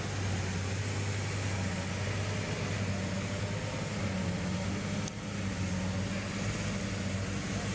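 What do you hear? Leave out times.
Fendt farm tractor's diesel engine running at steady full load as it drags a weight-transfer sled in a tractor pull: a loud, even, deep drone.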